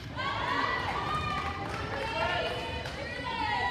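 Raised voices calling out in a reverberant gymnasium during wheelchair basketball play, over a steady low rumble.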